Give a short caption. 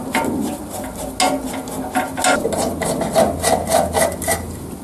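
A screwdriver scraping and prying at the rusty steel housing and scrolled iron bracket of an old street lamp, with sharp metal clicks and knocks on a steel work table.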